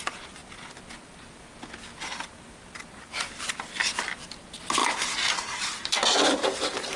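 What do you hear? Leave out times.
Scissors cutting through cardstock: a scattered series of sharp snips, with short bursts of paper rustling as the cardstock is handled.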